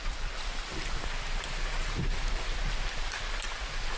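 Steady hiss of outdoor noise over a low rumble, with a few faint ticks about one and a half seconds in and again near the end.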